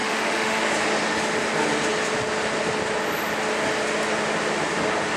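Steady mechanical hum of a cog railway train at rest or creeping, with a faint held tone over an even rush of noise.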